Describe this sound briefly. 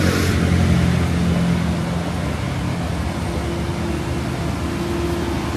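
Street traffic: a motor vehicle passes.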